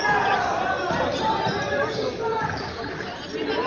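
Basketball being dribbled on a hardwood gym floor during play, repeated thuds mixed with voices and shouts from players and spectators, echoing in a large gym.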